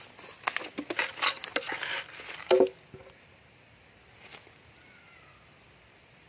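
Knife scraping and tapping against an empty wooden stingless-bee hive box, with one loud wooden knock about two and a half seconds in.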